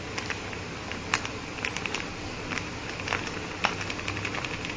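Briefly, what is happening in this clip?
Thin plastic bag crinkling and crackling in the hand as moong dal flour is tipped out of it into a steel bowl.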